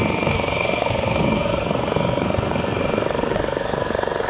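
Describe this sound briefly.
A small motor boat's engine running steadily while underway, a continuous hum over a rushing wash of wind and water that swells and eases a little now and then.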